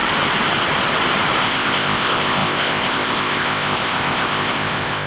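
Heavy rain pouring down, a steady even hiss that cuts off suddenly near the end.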